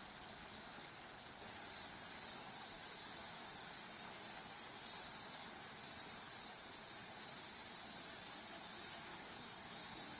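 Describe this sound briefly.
A summer cicada chorus: a loud, steady, high-pitched drone that holds without a break.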